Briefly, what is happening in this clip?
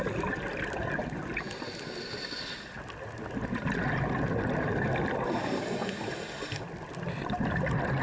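Scuba breathing underwater.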